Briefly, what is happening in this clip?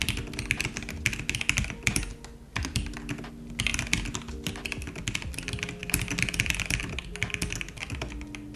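Fast typing on a custom mechanical keyboard with lubed and filmed Gateron Yellow linear switches: a dense, even run of keystrokes with a couple of brief pauses.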